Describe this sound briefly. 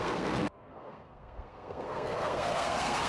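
Jet engine noise from fighters at takeoff power.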